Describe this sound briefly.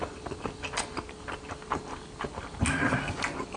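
A man chewing and biting food, a broth-soaked shiitake mushroom from a pork-backbone kimchi stew.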